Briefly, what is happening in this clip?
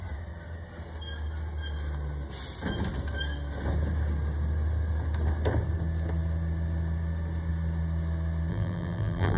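Garbage truck with a Curotto-Can cart arm: diesel engine running steadily while the hydraulic arm lifts and tips a cart, with several sharp bangs of the cart being shaken and knocked empty.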